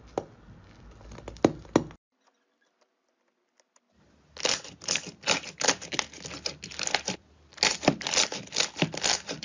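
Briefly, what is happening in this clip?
Slime being squeezed, pressed and stretched, giving sticky crackling, tearing and popping sounds.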